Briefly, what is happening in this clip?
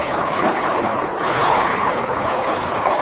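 Ice hockey rink during play.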